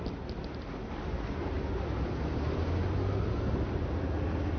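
Engine of an amphibious bridging vehicle running with a steady low drone as it moves through a river, with water churning and wind buffeting the microphone. A quick run of faint ticks comes about half a second in.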